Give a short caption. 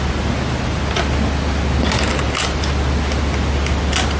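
Silicone spatula spreading and scraping thick cake batter in a paper-lined square pan.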